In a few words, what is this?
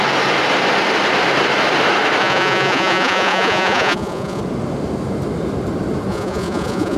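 train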